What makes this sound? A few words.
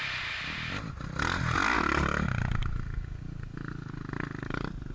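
dirt bike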